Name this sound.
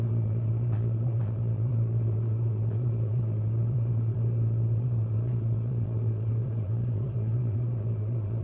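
hum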